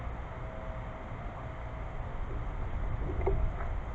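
Wind rumbling on the microphone, with a small knock about three and a half seconds in as a plastic bottle is set down on a wooden table.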